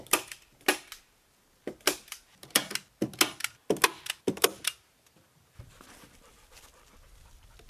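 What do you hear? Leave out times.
Hand staple gun firing into a wooden frame: sharp snaps, often two or three in quick succession, in short runs with pauses between, as plastic sheeting is stapled on.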